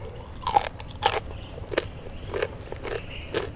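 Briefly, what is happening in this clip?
Someone biting and chewing crispy fried fish, with irregular sharp crunches that come in quick clusters at times.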